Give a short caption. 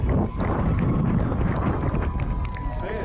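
Spectators' voices at a youth football match: shouting as the ball comes in front of goal.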